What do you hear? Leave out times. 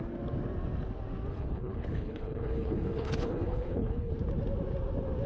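Mountain bike riding fast down a dirt singletrack, heard from a camera on the bike or rider: wind buffets the microphone under a steady whirring tone from the bike, with a few sharp clatters as it hits bumps.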